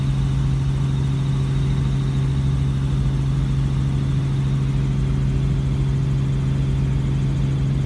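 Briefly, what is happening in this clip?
Helicopter running steadily in flight, heard from inside the cabin: a constant low drone with a faint high whine above it.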